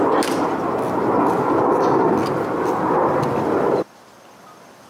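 Loud rushing noise that swells and ebbs, then cuts off abruptly about four seconds in, leaving faint open-air quiet.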